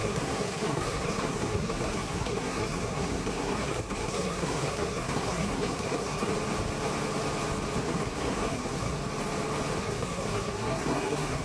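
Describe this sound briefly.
Steady drone of running industrial air compressors, a constant hum with a whine above it.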